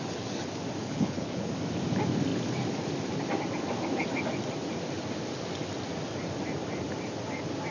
long grass blowing in the wind and the odd pheasant